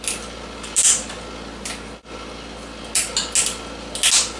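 African grey parrot biting and crunching a hard treat in its beak, giving short, sharp cracks: one about a second in, a quick run of several a couple of seconds later, and the loudest near the end.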